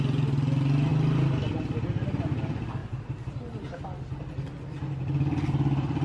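Motorcycle-and-sidecar tricycle's small engine running with a low, pulsing note. It is loudest in the first second and a half, fades, and grows louder again near the end.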